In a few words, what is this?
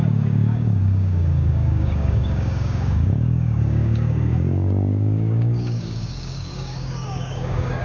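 car engine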